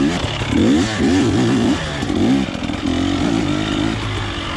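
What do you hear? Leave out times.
Dirt bike engine being ridden off-road.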